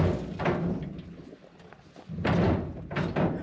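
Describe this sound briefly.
Thumps and knocks from a three-wheeler being secured on a small open utility trailer.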